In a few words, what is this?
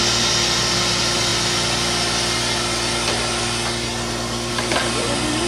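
steam locomotive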